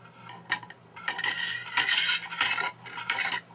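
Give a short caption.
Plastic model Geneva drive being turned by hand, clicking and clattering as the drive wheel's pin advances the six-slot driven wheel one step at a time.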